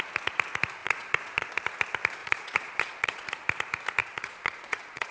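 A small congregation applauding in a large church, with many separate hand claps clearly distinct from one another.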